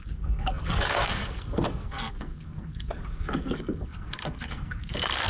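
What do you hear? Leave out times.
Sea water lapping and splashing around a fishing kayak, with wind rumbling on the microphone.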